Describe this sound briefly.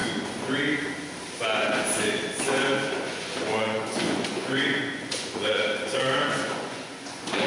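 A man's voice talking throughout, with thuds of dance steps on a wooden floor.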